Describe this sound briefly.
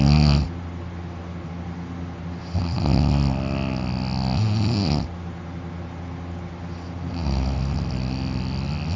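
A man sleeping on his back with his mouth open, snoring loudly.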